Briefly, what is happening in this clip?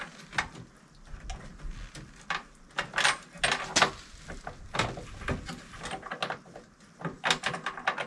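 Irregular metallic clicks, taps and rattles of metal conduit fittings being handled at a breaker panel: a 3/4-inch chase nipple fitted through the panel's bottom knockout and threaded into an LR conduit body.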